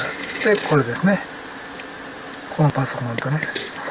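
A man's low voice in two short stretches of indistinct murmuring, about a second in and again about three seconds in, over a faint steady hiss.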